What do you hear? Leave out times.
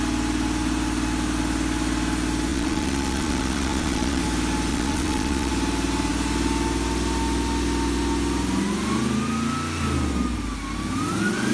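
Twin-turbo LS3 V8 in a 1967 Buick Skylark running on a chassis dyno.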